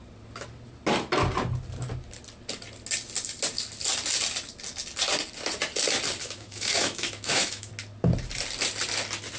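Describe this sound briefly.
Crinkling and tearing of trading-card packaging and plastic sleeves handled at a table, with small clicks and taps.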